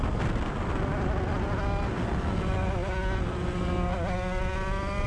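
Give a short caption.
Tuned Derbi two-stroke supermotard engine revving hard under way.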